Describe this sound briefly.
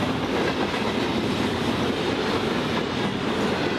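Container wagons of a long intermodal freight train rolling past: a steady loud rumble with wheels clattering over the rails.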